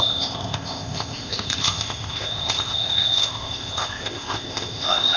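Mouth sounds of a person eating a Cornetto ice cream cone: soft licking and lip smacks with a few sharp clicks, over a steady high-pitched trill.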